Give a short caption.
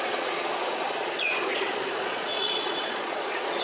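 Many birds chirping and calling over a steady background hiss.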